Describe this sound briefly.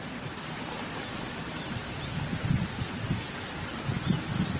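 Steady high-pitched insect chorus.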